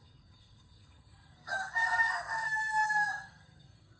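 A rooster crowing once: a single call of nearly two seconds, starting a little before halfway and trailing off with a falling end.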